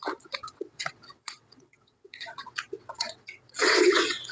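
Close-miked eating sounds: small wet clicks of chewing and of fingers mixing rice and curry on the plate. Near the end comes a louder noisy burst of a little under a second as a handful of rice is taken into the mouth.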